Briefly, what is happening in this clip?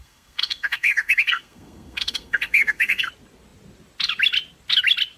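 Streak-eared bulbul calling in bursts of quick chattering, warbling notes separated by short silent gaps.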